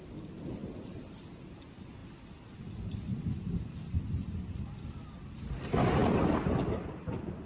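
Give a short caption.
Thunderstorm: thunder rumbling in several long peals over steady rain.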